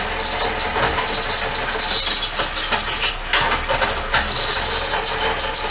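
Vertical band saw cutting a block of aluminium, the blade giving a steady high whine in the metal. The whine eases off about two seconds in and picks up again about two seconds later.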